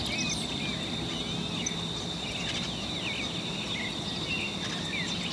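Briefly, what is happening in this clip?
Natural countryside ambience: a steady high-pitched insect buzz under a busy chorus of small bird chirps.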